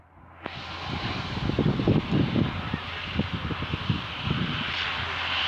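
Irregular low rumbling buffets on an outdoor microphone over a steady hiss, starting about half a second in.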